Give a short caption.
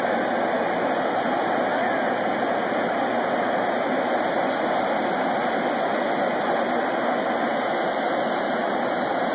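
Steady rush of a waterfall's falling water.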